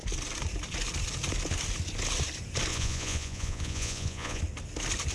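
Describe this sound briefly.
Mountain bike tyres rolling over dry fallen leaves on a forest trail, with wind buffeting the camera microphone.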